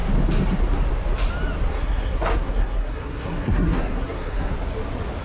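Wind rumbling steadily on the microphone, with a few sharp knocks.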